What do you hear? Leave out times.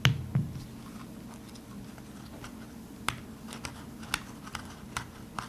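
Small metallic clicks and taps from a hand driver working the grip screw of a Browning Buck Mark .22 pistol, with hands handling the gun.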